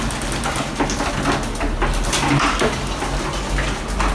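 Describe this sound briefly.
Rats scrambling over a wire-mesh-topped glass-tank trap: irregular scratches, taps and rattles of claws on mesh, glass and wood.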